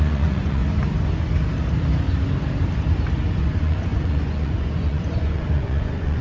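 Outdoor city ambience: a steady low rumble with no distinct events.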